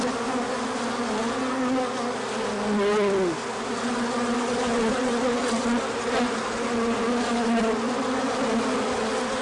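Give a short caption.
Honey bees buzzing in large numbers at a hive, a dense, steady hum.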